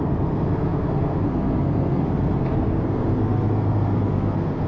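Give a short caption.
Running sound of an Isuzu PKG-LV234N2 city bus, heard on board, with its six-cylinder turbo diesel under load.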